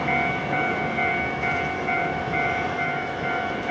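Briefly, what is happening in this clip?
Level-crossing warning bell ringing steadily at a Japanese tram crossing, with a Hankai Tramway streetcar approaching.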